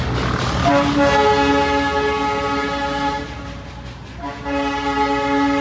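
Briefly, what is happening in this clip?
Darjeeling toy train's whistle sounding two long blasts.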